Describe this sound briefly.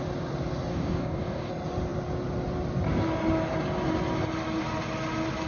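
Claas self-propelled forage harvester chopping standing maize, its engine and chopping drum running steadily under load, with a tractor and silage trailer running alongside.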